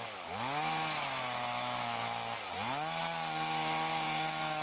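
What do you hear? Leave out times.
Stihl chainsaw cutting through a log.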